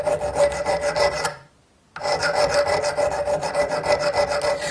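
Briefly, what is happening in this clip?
A hand file rasps back and forth across the steel jaw of a 1950s HAZET open-ended wrench held in a bench vise, in fast continuous strokes with a ringing tone from the metal.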